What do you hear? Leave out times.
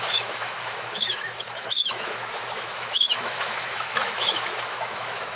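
Birds chirping: short, scattered calls over a steady faint hush.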